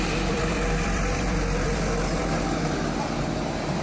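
Transjakarta city bus engine running steadily, with street traffic noise around it.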